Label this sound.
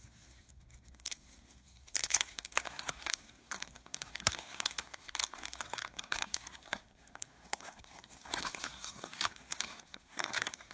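card pack wrapper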